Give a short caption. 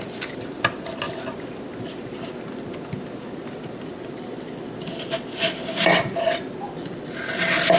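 Chef's knife cutting a peeled yellow onion on a wooden cutting board.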